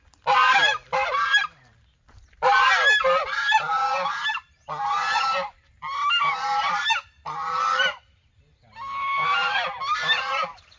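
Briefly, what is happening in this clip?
Geese honking over and over, a quick series of loud nasal calls with some overlapping one another, as from several birds.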